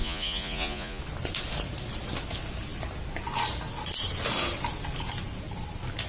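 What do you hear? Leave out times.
A paper-wrapped egg roll handled on a stainless steel plate.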